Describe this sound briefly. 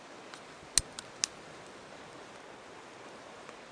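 Jetboil MiniMo camp stove being lit with its push-button igniter.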